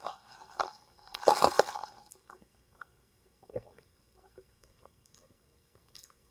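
Close-up mouth sounds of eating: chewing with crunchy, crackly bites, loudest about one and a half seconds in. After that come only soft clicks and sips while she drinks through a straw, with a low knock about three and a half seconds in.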